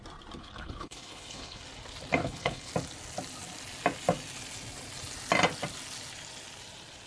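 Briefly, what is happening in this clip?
An egg being beaten in a plastic cup, a run of quick taps.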